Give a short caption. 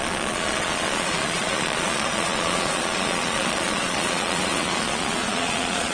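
Isuzu FRR bus's diesel engine running with its engine cover open.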